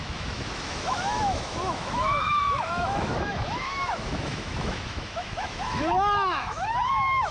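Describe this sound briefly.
Rushing whitewater of a rapid around an inflatable raft, with wind buffeting the microphone.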